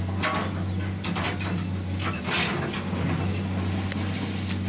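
Komatsu 210 excavator's diesel engine running steadily under load, with scattered knocks and scrapes as its steel bucket presses and tamps loose stones and soil into place.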